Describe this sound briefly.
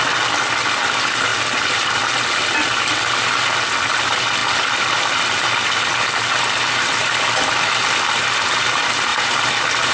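Chicken pieces deep-frying in hot oil.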